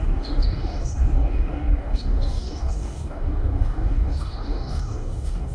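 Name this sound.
songbird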